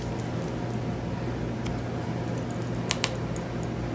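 Plastic buttons on a TV remote clicking under a thumb: one click about half a second in, then two quick, louder clicks a little after three seconds, over a steady low hum.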